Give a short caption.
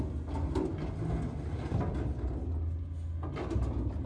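Autocar WX front-loader garbage truck's engine running steadily while a dumpster is tipped upside down over the hopper.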